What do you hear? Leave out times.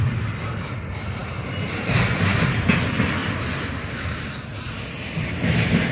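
Double-stack intermodal well cars rolling past: a steady rumble of steel wheels on rail that swells and eases as each set of trucks goes by.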